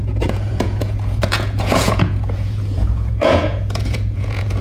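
A small cardboard model-aircraft box and its clear plastic tray being handled: light clicks and scrapes, a rustle about one and a half seconds in, and one sharp knock a little before three and a half seconds in as the box is set down on a wooden table.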